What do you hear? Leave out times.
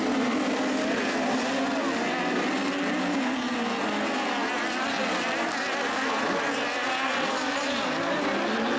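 Several 1600 cc sprint-class autocross buggies racing flat out together on dirt, their engines revving in overlapping notes that rise and fall as they accelerate and shift.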